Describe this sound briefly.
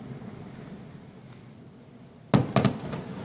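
Firecrackers bursting.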